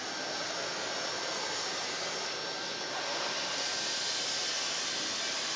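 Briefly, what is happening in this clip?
Vacuum sack lifter's suction blower running steadily: a continuous rushing hiss of drawn air while its suction pad grips and carries the sacks.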